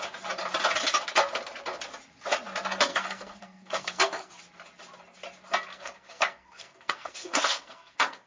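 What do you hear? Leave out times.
A microwave's sheet-metal outer cover being slid back over the chassis and fastened down: irregular metallic clanks, rattles and scrapes.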